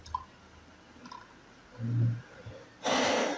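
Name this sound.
computer mouse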